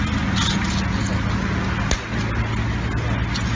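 One sharp plastic click about two seconds in, as a propeller guard is snapped onto an arm of an Eachine E58 folding drone, over a steady low machine hum.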